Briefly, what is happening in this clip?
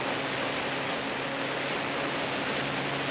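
Motorcycle engine pulling at steady road speed.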